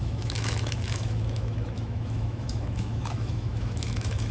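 Crunching of small cheese-filled sandwich crackers being bitten and chewed, in clusters of crisp crackles about half a second in and again near the end, over a steady low hum.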